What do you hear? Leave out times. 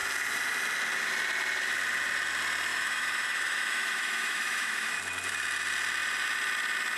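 Small bandsaw running and cutting a knife blank out of 80CrV2 carbon steel.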